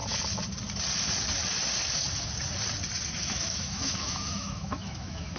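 Dry leaves rustling, a hiss that swells for about three seconds and then fades.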